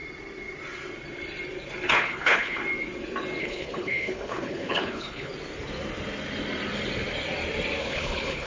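Forklift at work during pallet loading: its engine running, two sharp metallic clanks about two seconds in, a few short high beeps just after, and the engine growing louder in the second half.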